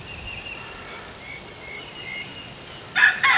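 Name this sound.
rooster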